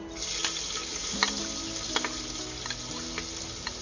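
Chopped onions and chillies hitting hot oil with cumin in an aluminium pressure cooker and sizzling, the sizzle starting suddenly about half a second in and holding steady. A few sharp clicks and scrapes of a steel spoon pushing them off a plastic tray.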